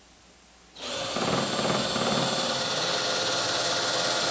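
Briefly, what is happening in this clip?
Cordless drill running steadily as a countersink bit bores screw holes into a wooden bun foot.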